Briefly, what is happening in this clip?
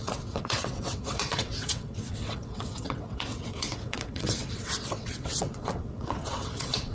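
Paper sticker sheets being handled and slid about on a tabletop.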